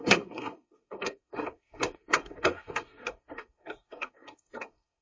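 Quick, uneven series of sharp clicks and clacks from a Honda Ridgeline's newly fitted tailgate key lock and latch linkage as it is worked with the key to test it.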